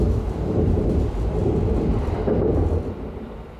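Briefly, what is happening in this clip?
Keikyu Line train passing on the elevated track overhead.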